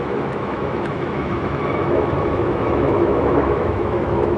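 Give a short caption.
Jet engines of a narrow-body twin-engine airliner on final approach to land: a steady whine over a rumble.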